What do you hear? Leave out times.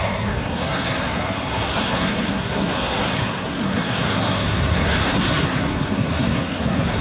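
Double-stack intermodal freight train passing close by. Its steel wheels roll and clatter over the rail in a repeating rhythm as each car goes past, under a steady rumble.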